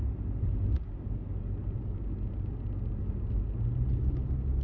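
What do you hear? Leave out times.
Car driving on city streets, heard from inside: a steady low road and engine rumble, with a low hum that swells and fades as the car speeds up and slows, and a few faint knocks.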